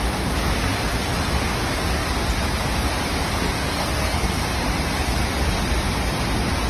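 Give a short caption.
Multnomah Falls pouring.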